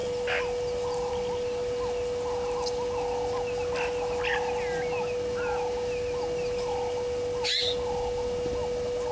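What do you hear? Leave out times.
Wild birds calling: many short chirps and calls scattered throughout.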